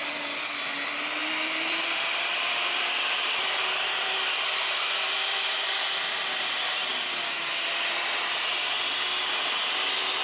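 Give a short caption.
Kakunomi (hollow chisel mortiser) boring a square mortise into a timber beam: its motor runs steadily under load, the tone wavering a little as the chisel and auger cut through the wood.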